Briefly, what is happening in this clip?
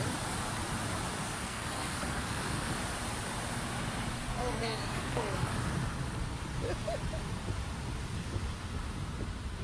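Truck driving through deep floodwater in heavy rain: water spraying and rushing against the underside, a loud steady wash over the low rumble of the road.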